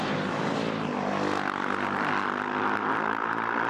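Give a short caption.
A pack of KTM 690 Duke single-cylinder race bikes at racing speed, several engines droning together.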